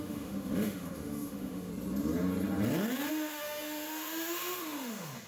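Turbocharged Yamaha four-stroke drag snowmobile engine running with a quick blip, then revving up sharply about halfway through, holding high for about two seconds, and dropping back off near the end.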